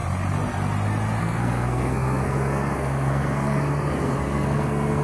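Diesel engines of a Swaraj 855 and a Sonalika DI 55 tractor running hard under heavy load as they pull against each other in a tug-of-war, their note rising slowly and steadily.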